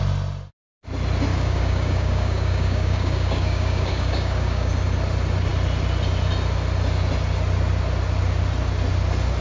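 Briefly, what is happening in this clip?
Locomotive of a standing freight train running with a steady low hum.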